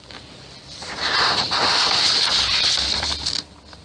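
Close rustling and scraping right at the microphone, starting about a second in and stopping sharply after about two and a half seconds.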